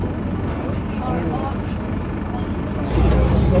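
A Bristol RELL6G bus's rear-mounted Gardner six-cylinder diesel heard from inside the saloon, a steady low rumble under passengers' chatter. About three seconds in the engine becomes clearly louder.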